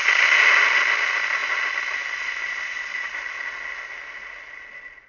Sound effects > Other mechanisms, engines, machines
AIRHiss-Blue Snowball Microphone, CU Steam Release, Acme Windmaster Nicholas Judy TDC
Steam release. Simulated using an Acme Windmaster.